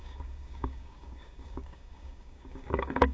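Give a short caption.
Inline skate wheels rolling on pavement.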